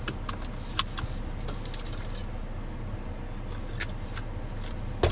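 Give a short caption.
Car engine idling, a steady low rumble heard from inside the cabin.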